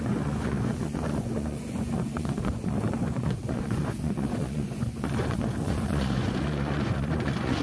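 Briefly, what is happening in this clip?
Twin Yamaha 250 hp four-stroke outboard motors running steadily at cruising speed, pushing a fully loaded passenger boat. Heavy wind buffets the microphone over the engine drone.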